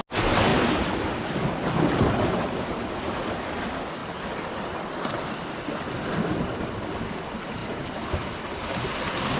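Sea waves washing against shoreline rocks, with wind buffeting the microphone; the surge grows louder near the end.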